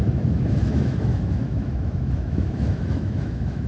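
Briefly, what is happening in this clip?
CSX mixed freight train's boxcars rolling past close by: a steady low rumble of steel wheels on rail.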